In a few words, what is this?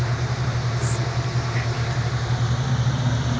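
car engine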